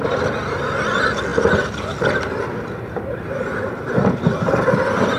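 Radio-controlled scale monster trucks racing on a dirt track, motors running and tyres churning over dirt, with a sharp thump about one and a half seconds in.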